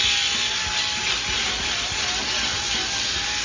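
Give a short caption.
Heavy-duty Mud Hog grinder with its disc against the sheet steel inside a car's rear wheel well, grinding off old debris and undercoating. A steady motor whine that wavers slightly in pitch as the disc bears on the metal, over a gritty grinding hiss.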